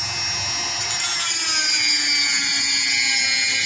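Handheld rotary tool with a small abrasive cut-off wheel, running at a high whine and cutting through a thin metal plate. From about a second in, a high grinding hiss joins it and the whine sags slowly in pitch as the wheel bites into the metal.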